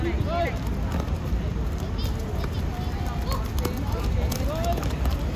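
Scattered shouts and calls from children playing football and the adults watching, heard as short high-pitched voices over a steady low background rumble.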